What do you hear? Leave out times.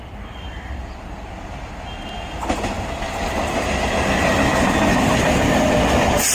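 Indian Railways electric multiple unit local train running past with a steady rumble and wheel clatter on the rails.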